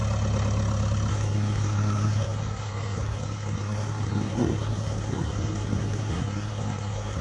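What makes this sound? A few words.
engine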